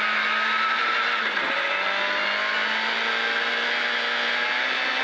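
Rally car engine heard from inside the cockpit, accelerating hard on gravel. About one and a half seconds in there is a brief break for an upshift into second gear, then the revs climb again.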